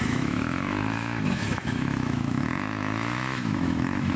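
Dirt bike engine revving up and dropping back about three times while the rear wheel spins in loose dirt: the bike is down on its side on a steep climb and stuck without traction.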